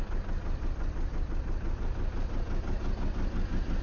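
Fishing boat's engine running steadily, a low throb that pulses evenly several times a second.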